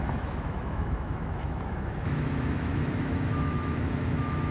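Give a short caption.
A heavy construction machine's diesel engine running steadily.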